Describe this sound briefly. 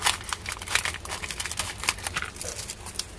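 Plastic poly mailer bag crinkling and crackling as it is cut open and handled, in many short crackles.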